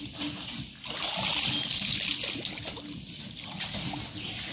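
Splashing and sloshing of someone wading through shallow swamp water, strongest about a second in.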